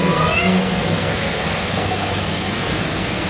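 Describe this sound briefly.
Steady rushing and splashing of an artificial indoor waterfall pouring down a rock wall.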